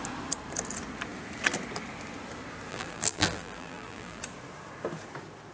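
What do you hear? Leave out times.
Lever-handled exterior door being opened: a run of sharp metallic clicks from the handle and latch.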